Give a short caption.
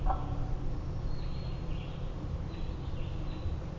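Woodland birdsong.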